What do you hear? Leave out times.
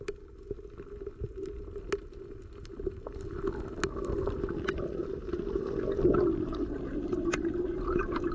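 Muffled water noise picked up by a submerged camera: rushing and gurgling as the diver swims, over a steady low hum.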